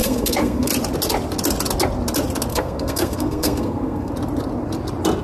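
An irregular series of sharp mechanical clicks and taps, several a second at first and fewer toward the end.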